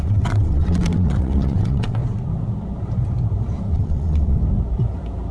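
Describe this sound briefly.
Car driving on snowy streets, heard from inside the cabin: a steady low rumble of engine and tyres, with scattered clicks and knocks.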